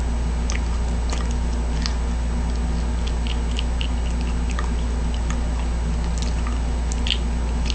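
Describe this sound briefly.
A person chewing cotton candy close to the microphone: wet mouth and lip smacks, heard as irregular short sharp clicks, over a steady low electrical hum.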